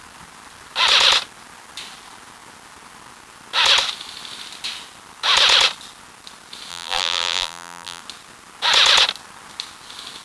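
Airsoft rifle firing six short full-auto bursts of rapid clicking shots, one every second and a half to two seconds.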